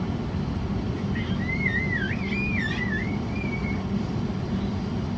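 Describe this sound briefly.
Steady cabin rumble of an Airbus A350-900 taxiing on idle power from its Rolls-Royce Trent XWB engines.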